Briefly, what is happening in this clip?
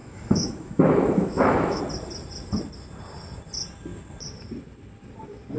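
Crickets chirping in short, high, repeated pulses, with several louder rustling and scuffing sounds from close by.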